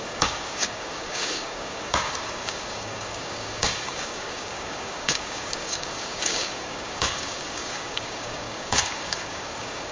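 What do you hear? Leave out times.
Chopping strikes into a wooden pole held upright on the ground.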